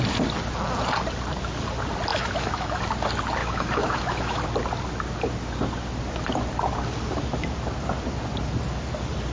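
Double-bladed kayak paddle strokes: the blades dipping into the water, splashing and pouring off water in scattered drips and trickles, with the strongest splashes at the start and about a second in.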